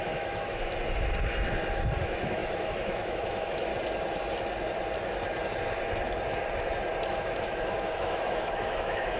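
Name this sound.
model train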